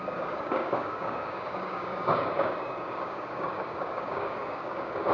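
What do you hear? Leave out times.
Mercedes refuse collection truck with a Dennis Eagle Olympus body running at a steady hum while blue wheelie bins are collected.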